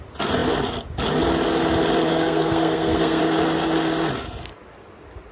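A 1000 W electric mixer grinder's motor and blades running, grinding boiled vegetables to a purée in a steel jar. There is a short burst of under a second, a brief stop, then a steady run of about three seconds that winds down.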